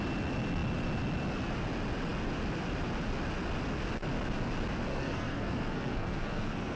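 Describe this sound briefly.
Mini Talon model plane in flight: its SunnySky brushless electric motor and 8x6 propeller give a high whine over a steady rush of wind noise.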